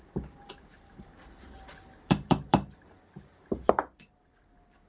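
Metal-on-metal tapping on a seized motorcycle brake caliper as its bolt is driven out: a couple of light taps, then three sharp strikes in quick succession a little over two seconds in and two more about a second later.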